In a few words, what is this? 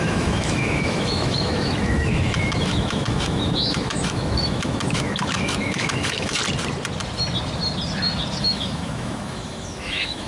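bird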